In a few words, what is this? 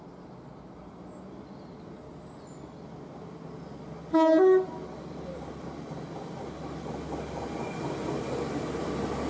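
train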